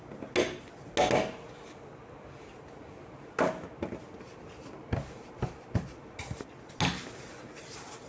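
A rolling pin with a rubber sleeve and wooden handles working pizza dough on a glass tabletop, giving irregular sharp knocks and taps as it is pushed, lifted and set down; the loudest pair come about a second in.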